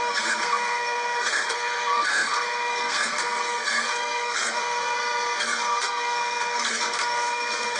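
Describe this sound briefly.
Benchtop drill press running steadily with a whine, boring holes in a wooden shelf, with scattered light clicks and knocks as the board is moved and drilled.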